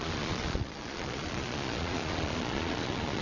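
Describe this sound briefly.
Fast river water rushing through a narrow rock canyon, a steady even rush, with wind buffeting the microphone.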